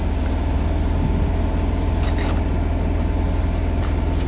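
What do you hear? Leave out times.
Engine of a mobile welding rig running at a steady speed, with a few light clicks and knocks.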